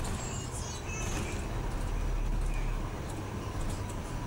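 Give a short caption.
Cabin noise of a double-decker bus on the move: a steady low engine drone with frequent short rattles and knocks from the bodywork.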